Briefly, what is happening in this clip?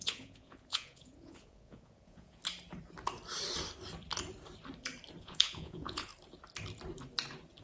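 Close-miked eating.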